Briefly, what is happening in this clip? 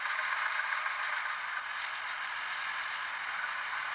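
Recorded ALCO 251 turbocharged diesel prime mover sound from a TCS WOW DCC sound decoder, played through a model locomotive's small speaker as the throttle is opened.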